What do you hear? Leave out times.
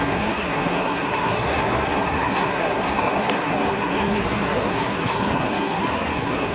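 Steady running noise of a moving SEPTA transit vehicle.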